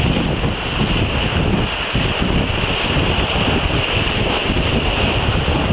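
Wind buffeting the microphone over a steady rush of water and spray along the hull of an IMOCA 60 racing yacht under sail.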